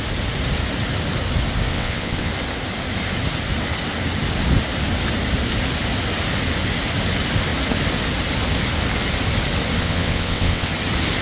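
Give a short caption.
Heavy storm rain falling steadily on leaves and ground, with a low, uneven rumble underneath.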